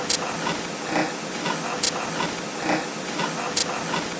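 A treadmill running under a walker, with footfalls and belt ticks in a steady rhythm, a little more than one a second. Faint clicks from a laptop keyboard being typed on fall between them.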